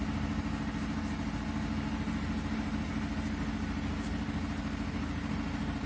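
A steady low mechanical hum, with a couple of faint light ticks.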